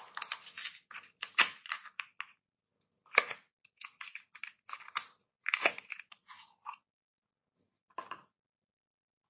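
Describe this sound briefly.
A soap bar's wrapper being torn open and peeled off by hand.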